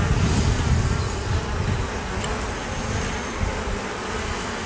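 Honey bees buzzing in a steady hum over an opened hive, with a single light click near the end.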